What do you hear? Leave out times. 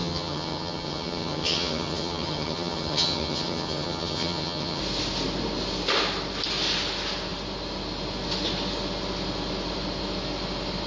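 A steady machine hum runs under scattered knocks and clatters on a steel kitchen counter.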